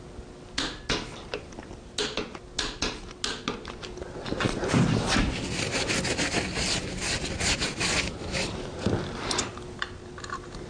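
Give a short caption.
Socket ratchet clicking in bursts as water pump bolts are run in.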